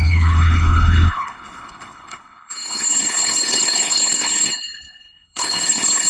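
Old wall telephone's twin bells ringing in two long rings of about two seconds each, with a short break between them. Before that, a low drone with a falling tone cuts off about a second in.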